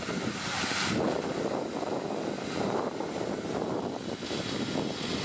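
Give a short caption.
Construction-site noise of power tools and machinery running steadily.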